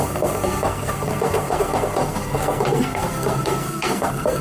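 A wooden spatula stirs and scrapes a thick tomato-and-spice mixture around a stainless steel pot, making many quick, irregular taps and scrapes against the metal.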